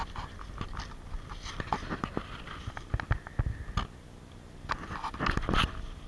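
Footsteps crunching through dry fallen leaves, mixed with scratchy handling noise on a hand-held action camera's plastic housing. A louder cluster of crunches comes about five and a half seconds in.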